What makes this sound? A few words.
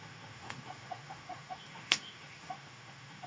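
chicken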